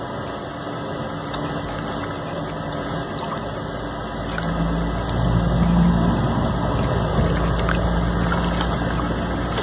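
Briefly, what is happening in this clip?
Shallow lake water lapping and trickling in the shallows.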